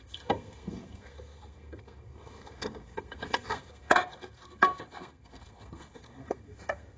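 Metal front cross brace being set into place on the radiator support: a scattering of knocks and clicks against the surrounding parts, with some rubbing. The loudest knocks come about four and four and a half seconds in.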